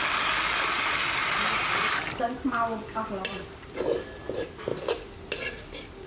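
Tap water pouring into a steel bowl as greens are swished in it, loud and steady, stopping abruptly about two seconds in. It gives way to a quieter wok frying over a fire, with the clicks and scrapes of a spatula stirring.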